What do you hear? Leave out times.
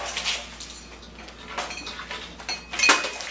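Kitchen handling noises: irregular clicks and knocks.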